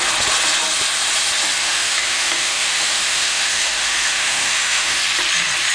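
Minced garlic sizzling steadily in hot melted butter in a stainless steel pan while a metal spoon stirs it, the spoon clicking and scraping against the pan a few times.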